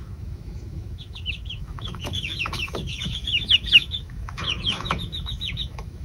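A flock of 24-day-old black Jersey Giant chicks peeping: many quick, high chirps that slide down in pitch, starting about half a second in and growing busy, with one sharp tap near the middle.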